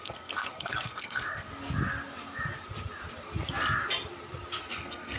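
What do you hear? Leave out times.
Water splashing and sloshing in a bucket as a ripe palmyra palm fruit is scrubbed clean by hand, with short repeated bird calls in the background.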